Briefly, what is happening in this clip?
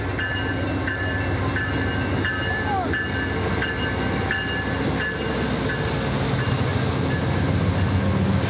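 Amtrak GE Genesis diesel locomotive pulling out.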